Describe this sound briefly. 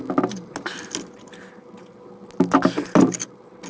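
Irregular clicks, taps and small rattles from hand disassembly: small screws being backed out of a hobby servo and set down on a work mat, and hard plastic robot-leg parts knocking as they are handled.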